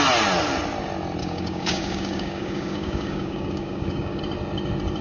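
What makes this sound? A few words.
chainsaw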